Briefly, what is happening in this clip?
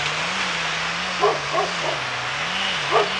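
A wood chipper's engine running, its speed rising and falling again and again as it takes load, over a steady noise.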